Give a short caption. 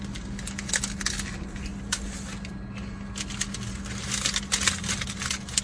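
Paper taco wrappers rustling and crinkling in repeated bursts, with the crunch of hard-shell tacos being bitten and chewed, over a steady low hum of the car cabin.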